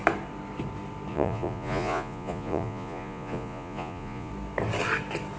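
Wooden spatula stirring and scraping grated coconut through jaggery syrup in a wok, faint, with a few light clicks and scrapes now and then.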